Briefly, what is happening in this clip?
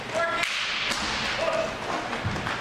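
Ice hockey play in an echoing rink: sticks and puck clacking and thudding against the boards in frequent short knocks, over a steady wash of rink noise, with a few brief shouts from players.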